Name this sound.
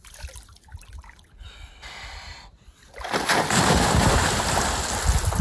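water splashing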